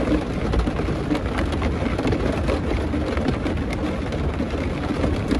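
Rain falling on the roof of a camper van, heard from inside: a steady hiss dotted with many small ticks of drops.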